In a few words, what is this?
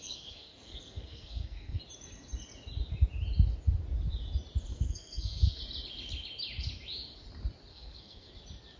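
songbird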